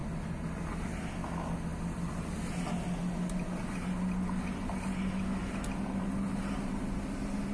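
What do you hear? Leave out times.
Road and engine noise inside a moving car's cabin.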